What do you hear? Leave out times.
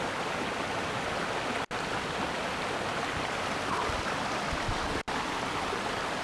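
Small rocky stream rushing over stones.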